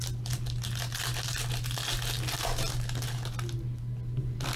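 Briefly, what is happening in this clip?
Foil trading-card pack wrappers crinkling and tearing open, with cards being shuffled and handled in irregular bursts and a few sharp knocks against the table. A steady low hum runs underneath.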